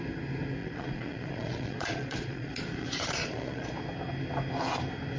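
Scissors snipping the paper tag off a silicone oven mitt and the tag being handled: a few light clicks and rustles, the loudest cluster a little past two and a half seconds in.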